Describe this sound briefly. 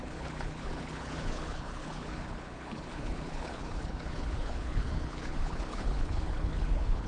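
Waves washing and splashing against jetty rocks, with wind buffeting the microphone and a steady low hum underneath.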